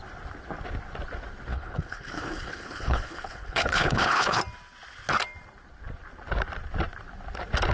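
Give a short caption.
Enduro dirt bike rolling slowly down a steep, rocky singletrack.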